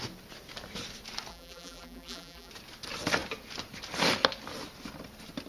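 Fibre rush strands rustling and scraping against the woven rush seat as a strand is pulled over the rail and pressed into place, in irregular short strokes with two louder swishes a little past the middle.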